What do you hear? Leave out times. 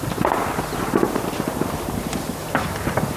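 A series of sharp cracks or knocks.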